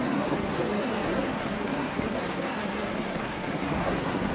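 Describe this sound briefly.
Sea surf breaking and washing onto a sandy beach: a steady rushing noise that swells and eases gently.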